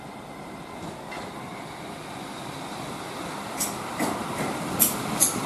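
A train moving through the station and getting louder as it nears, a steady rumble of its running gear. From about four seconds in its wheels click over the track in quick pairs.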